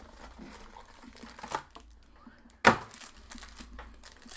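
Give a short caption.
Trading-card pack wrappers being torn open and crinkled by hand, an irregular crackling with sharp snaps.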